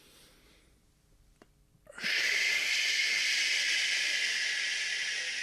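A man breathes in faintly through the nose, then about two seconds in exhales a long, loud "shhh" hiss, the Qigong "SH" wood (liver) healing sound, made with the tongue curved up towards the palate. The hiss slowly fades over about four and a half seconds.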